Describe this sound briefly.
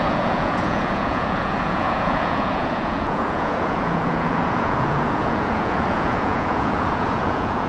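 Airbus A350-1000 with Rolls-Royce Trent XWB engines passing low overhead on final approach.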